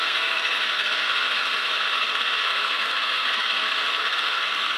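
Electric food processor running steadily and loudly, its blade spinning through raw chicken, egg, bread and spices and grinding them into a smooth burger-patty mince.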